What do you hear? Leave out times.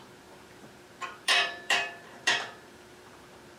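Metal clinks and clanks of a Holzfforma Alaskan chainsaw mill's frame and clamps as it is fitted to a chainsaw's bar and its bolts are tightened. They come in short irregular groups, each with a brief ring.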